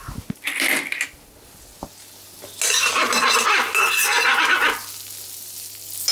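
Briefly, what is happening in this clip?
Steel frying pan of roasted cauliflower handled on a hob.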